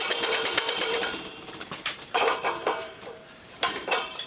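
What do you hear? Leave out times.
Metal clinks and scrapes of an adjustable wrench on a brass flowmeter regulator as its nut is tightened onto an argon cylinder valve, a series of sharp knocks with some ringing.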